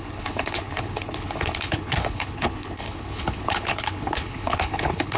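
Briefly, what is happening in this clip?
Metallised anti-static bag around a graphics card crinkling as gloved hands handle it.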